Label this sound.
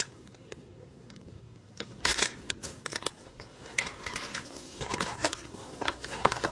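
rustling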